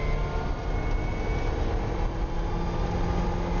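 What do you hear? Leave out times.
Lotus Exige Cup 260's supercharged 1.8-litre four-cylinder engine, heard from inside the cabin, accelerating hard. Its pitch climbs and drops back at each gear change.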